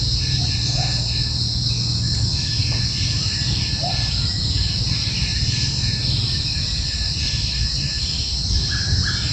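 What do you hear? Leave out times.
Forest ambience: a steady, high-pitched insect drone throughout.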